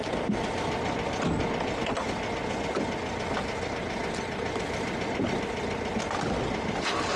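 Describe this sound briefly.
Scattered knocks and clicks, among them a car door being opened.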